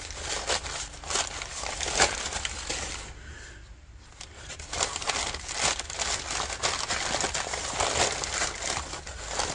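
Brown kraft packing paper crumpling and crinkling as it is pulled open by hand, with a brief quieter pause about three and a half seconds in.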